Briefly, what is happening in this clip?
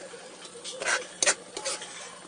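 A spoon stirring pork adobo in a pan, with several short, separate scrapes against the pan.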